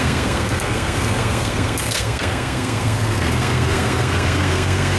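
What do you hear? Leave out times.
Steady road-traffic rumble, with a few sharp clicks through it.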